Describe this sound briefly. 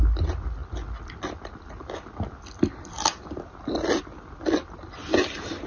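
Raw cucumber stick bitten and chewed close to the microphone: quiet crisp crunches and wet mouth clicks throughout.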